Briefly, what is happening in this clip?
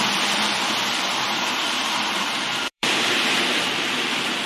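H0-scale model train, a Roco ÖBB 1216 Taurus electric locomotive with a sound decoder pulling eight four-axle tank wagons, running on the track with a steady rushing noise.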